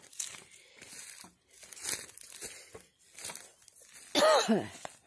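Footsteps crunching through dry grass and leaves, a noisy step every half second or so. About four seconds in there is one short, loud cry with a falling pitch, the loudest sound here.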